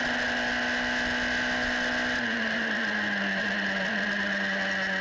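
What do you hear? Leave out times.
Formula Renault single-seater's engine heard onboard, held at high revs at full throttle with a steady high pitch.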